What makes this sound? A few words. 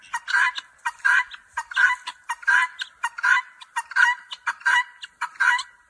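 guinea fowl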